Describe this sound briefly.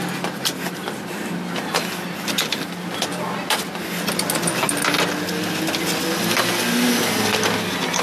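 Workshop clatter of tools and metal parts: repeated clicks and knocks as fasteners and components are worked loose from a Honda Silver Wing 600 scooter's engine bay.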